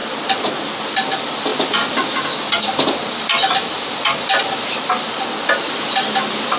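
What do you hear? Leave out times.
Hot wood-burning tip crackling and ticking irregularly as it scorches into the wood, over a steady hiss.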